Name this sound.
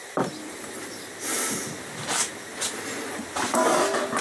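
handling noise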